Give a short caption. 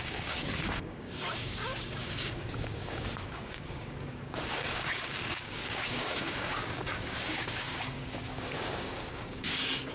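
Nylon rustling and swishing as a Therm-a-Rest sleeping pad and its stuff sack are handled and the pad is laid out on a camp cot, in many short bursts.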